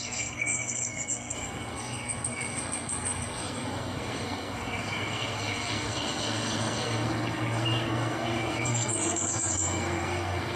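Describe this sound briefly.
Wood warblers singing in a run of short clips, including Wilson's and blackpoll warblers.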